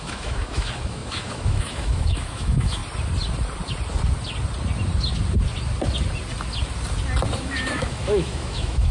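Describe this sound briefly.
Soft tennis rally on a dirt court: sharp pops of the rubber ball off the rackets.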